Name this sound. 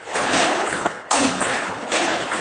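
table tennis ball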